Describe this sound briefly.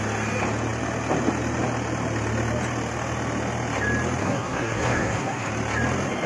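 Backhoe loader's diesel engine working.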